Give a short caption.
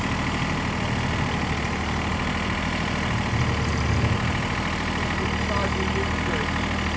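Compact tractor's diesel engine idling steadily.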